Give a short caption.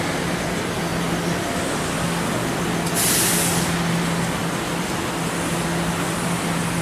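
Taiwan Railways EMU700 electric train standing at the platform, its equipment giving a steady low hum that drops out and returns, over a general rumble.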